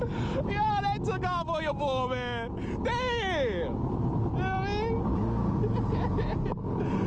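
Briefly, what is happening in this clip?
Jet ski engine running at speed over choppy water, with spray and wind noise.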